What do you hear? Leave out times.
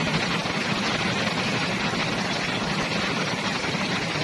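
Steady rain falling on trees and rooftops, an even hiss that holds the same level throughout.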